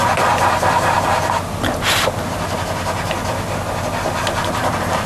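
Fingertips rubbing soft pastel into textured pastel paper, a steady soft scratchy rubbing, with a short breath about two seconds in.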